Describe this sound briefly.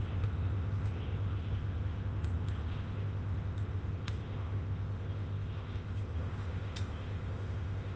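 A steady low hum over a constant background rush, with a few faint small clicks from a compact camera being handled as its battery and memory card compartment is worked.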